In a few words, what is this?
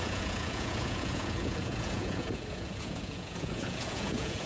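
vehicle engine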